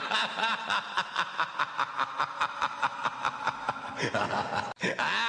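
Continuous laughter, an even 'ha-ha-ha' of about three laughs a second, with swooping pitch and a brief break about four and a half seconds in.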